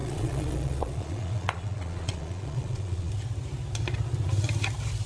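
Chopped garlic frying in melted margarine in an enamel pot: a steady sizzle with a few short clicks and scrapes from the spoon and bowl as chopped onion is tipped in, the sizzle brightening near the end. A steady low hum runs underneath.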